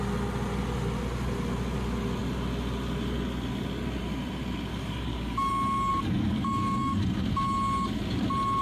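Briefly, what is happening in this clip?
Bobcat's engine running steadily.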